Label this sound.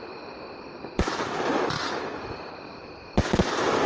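fireworks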